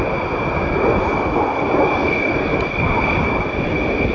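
Jet noise from a formation of BAE Hawk T1 jets flying past: a steady rushing rumble with a high whine that holds one pitch.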